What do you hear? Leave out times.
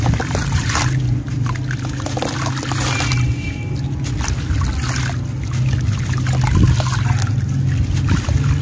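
Gritty sand-cement chunks crushed and crumbled by hand, with many irregular crunches as sand and crumbs fall and trickle into water. A steady low hum runs underneath.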